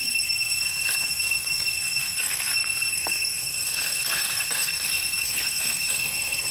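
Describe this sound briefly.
Dry fallen leaves crackling and rustling as young monkeys wrestle and roll on them, over a steady high-pitched whine. A single sharp snap late on.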